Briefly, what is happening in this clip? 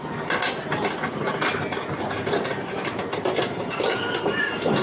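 Scattered light clicks and knocks of metal and plastic parts of an angle grinder cutting stand being handled and adjusted by hand.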